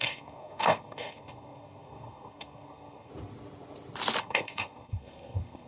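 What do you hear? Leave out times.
Sunflower seeds clicking and rattling against a glass jar as a hand picks some out.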